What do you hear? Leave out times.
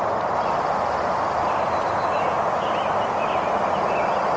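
Hoofbeats of a ridden horse moving on arena dirt, faint under a steady outdoor hiss.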